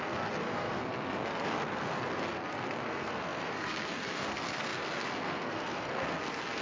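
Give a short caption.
Strong wind buffeting the microphone over the steady rush of rough surf breaking on the beach: a loud, even wash of noise that hardly changes.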